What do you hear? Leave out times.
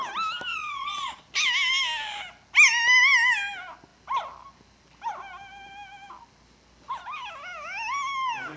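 A litter of very young puppies whimpering and whining, a run of high, wavering cries, sometimes two at once.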